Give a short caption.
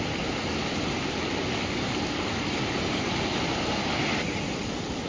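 A swollen river rushing and churning over rocks in a steady, continuous wash of water noise.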